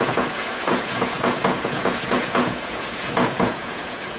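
Pork chops frying in hot oil in a pan: a steady sizzle with sharp crackles every half second or so, dying down near the end.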